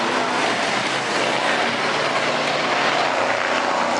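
Several school bus engines running hard together in a race: a steady, loud mix of overlapping engine tones over a wash of noise.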